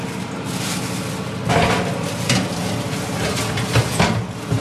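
Metal baking tray lined with foil and loaded with taco shells being slid into an oven. It gives a few clattering knocks and scrapes against the oven rack, mostly in the second half, over a steady kitchen hiss.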